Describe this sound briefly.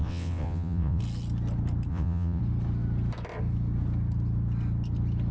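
Toyota 4A-GE 1.6-litre twin-cam four-cylinder engine bay running steadily, with the engine and its electric radiator fans humming.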